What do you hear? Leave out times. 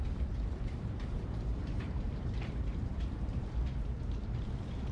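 Rain and storm wind buffeting the microphone: a steady heavy low rumble with scattered sharp ticks of raindrops.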